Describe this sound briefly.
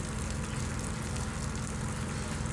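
Steady low mechanical hum from running machinery, with an even hiss over it.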